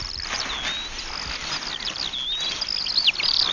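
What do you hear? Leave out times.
Birds singing and chirping.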